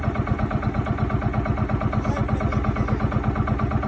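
Engine of a motorized wooden riverboat running steadily under way, with a fast, even pulse.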